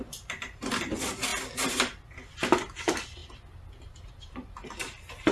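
A large sheet of glossy photo paper rustling and rubbing as it is slid into a printer's rear paper-feed slot, with a few faint clicks and taps.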